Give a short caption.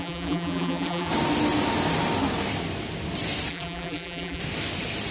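Factory production-line machinery: a steady hiss from an automated panel-handling line with an overhead gantry and roller conveyors, broken by a few sharp knocks and clanks.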